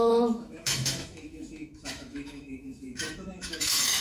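Metal spoons and forks clinking and scraping against plates as rice is served: a few light clinks about a second in, then a louder clatter near the end.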